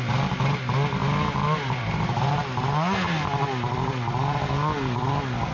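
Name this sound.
snowmobile engine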